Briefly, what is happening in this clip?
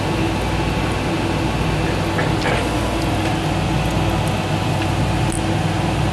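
Steady electrical hum with a few faint, light clicks scattered through it: small tools and phone parts being handled at a repair bench.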